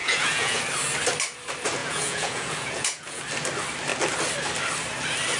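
Robosapien RS Media toy robots walking: the steady whir of their small gear motors, with a few sharp clicks and taps from their moving limbs and feet.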